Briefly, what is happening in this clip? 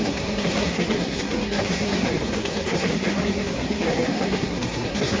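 Taiwan Railway EMU3000 twelve-car electric multiple unit passing close by: a steady rumble and hum, with the wheels clicking over the rail joints.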